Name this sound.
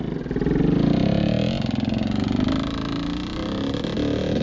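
dirt bike engine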